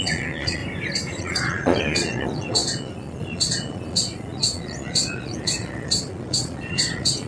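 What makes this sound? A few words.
squirrel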